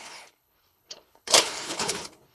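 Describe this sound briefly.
Cordless electric impact gun undoing the 16 mm bolts of a dozer's engine side panel in six short runs, each starting sharply and its motor whine falling away as it spins down.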